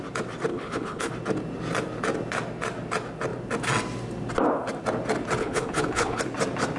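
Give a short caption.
Chef's knife mincing garlic on a wooden cutting board.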